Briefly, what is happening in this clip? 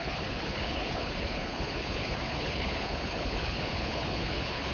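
Motor and propeller of a radio-controlled model plane, heard from its onboard camera: a steady whine whose pitch steps down and up several times with the throttle, over a loud rush of wind on the microphone.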